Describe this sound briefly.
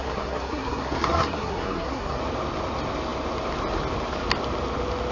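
Opel Kadett C Coupe 2.0E's four-cylinder CIH engine running steadily while driving along, heard from inside the cabin with road and tyre noise.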